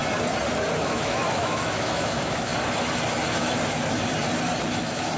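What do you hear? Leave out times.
1969 Chevrolet Chevelle SS's engine running steadily at low speed as the car creeps forward.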